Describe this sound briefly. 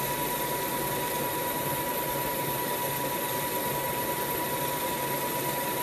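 Fiber laser marking machine running while it engraves a knife blade: a steady hiss with a constant high whine over a faint pulsing low hum.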